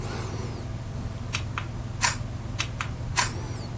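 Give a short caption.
Smartphone camera shutter going off several times as selfies are taken with a Bluetooth selfie stick, mixed with clicks and rattles of the stick and its phone clamp being handled.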